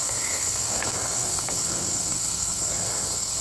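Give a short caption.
Insects chirring in a steady high-pitched chorus.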